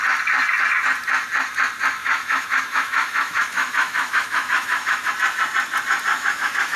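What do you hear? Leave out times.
Model steam locomotive and wagons running on the layout's track, giving a fast, even, repeating beat that slowly fades as the train moves away.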